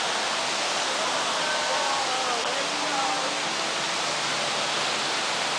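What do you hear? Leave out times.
Steady rush of falling and flowing water from a waterfall and its stream, an even, unbroken hiss.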